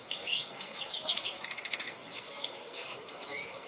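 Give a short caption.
A wild-caught Balkan goldfinch (Carduelis carduelis balcanica) sings in bursts of rapid, twittering, liquid phrases.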